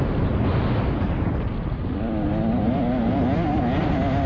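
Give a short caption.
Motocross dirt bike engine running hard at race pace, its pitch rising and falling constantly as the throttle is worked.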